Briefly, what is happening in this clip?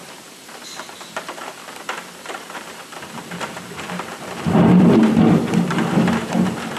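Rain pattering, with many small drops tapping on the window glass.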